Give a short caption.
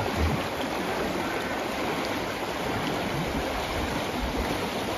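River water rushing steadily past the stone piers of a bridge: a broad, even rush of flowing water.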